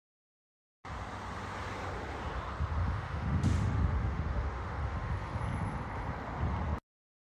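Road traffic going by, with a city bus passing. The sound cuts in suddenly about half a second in, swells to its loudest around three and a half seconds in, and cuts off abruptly about six and a half seconds in.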